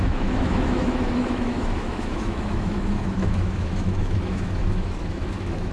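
Steady low rumble of wind on the microphone while cycling, with the faint hum of a motor vehicle's engine.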